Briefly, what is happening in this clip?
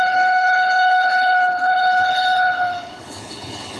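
Indian express train's locomotive horn sounding four long blasts of one steady tone as it approaches at speed; the last blast drops in pitch as the locomotive passes.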